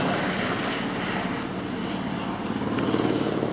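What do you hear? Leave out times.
Light helicopter flying low overhead, with its rotor and turbine running and a high steady whine on top.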